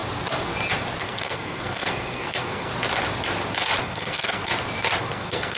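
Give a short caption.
Square-1 puzzle being turned at speed: rapid bursts of plastic clicking and clacking as its layers are twisted and sliced, broken by brief pauses.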